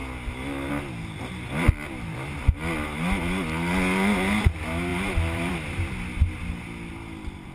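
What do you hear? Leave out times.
Yamaha YZ250F's four-stroke single-cylinder engine heard from on board.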